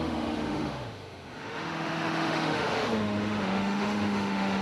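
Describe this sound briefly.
Car engine revved hard over and over, its pitch rising and falling, as the wheels spin without traction in mud.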